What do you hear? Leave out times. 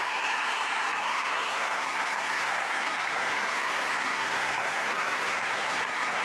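Large audience applauding steadily, a dense even clapping that holds through the whole stretch.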